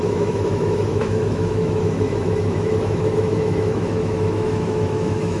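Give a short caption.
Robot vacuum cleaner running: a steady motor hum with a constant mid-pitched whine.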